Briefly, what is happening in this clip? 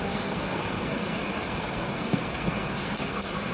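Tropical forest ambience.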